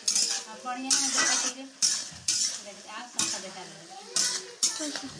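A metal spatula scraping and knocking against a metal wok as vegetables are stir-fried, in repeated strokes about one or two a second, over the sizzle of frying.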